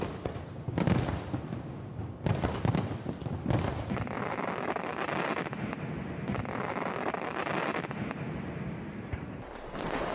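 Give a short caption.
Aerial fireworks display: shells bursting in rapid, irregular bangs.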